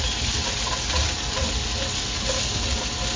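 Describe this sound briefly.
Carrot and broccoli-slaw strips sizzling in oil in a wok, stirred and tossed with a metal spatula that scrapes and clicks against the pan now and then.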